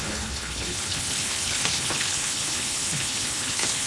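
Chicken pieces and sliced onion sizzling in hot oil in a wok, a steady hiss with a few faint clicks of a spatula against the pan.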